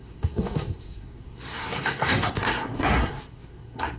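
Pages of a paper picture book being turned and handled, a soft rustle of paper about half a second in and again, louder, from about a second and a half to three and a half seconds in.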